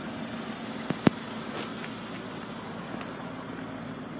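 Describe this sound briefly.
Steady outdoor vehicle and traffic hum.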